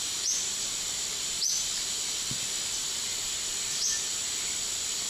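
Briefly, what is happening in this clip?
Steady high insect drone in the forest.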